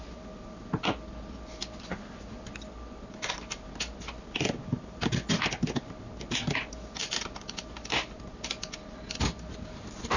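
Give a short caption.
Scattered light clicks and taps of a hand screwdriver and fingers working the dishwasher's metal top mounting brackets, which are being screwed to the wooden beam above. A faint steady hum runs underneath.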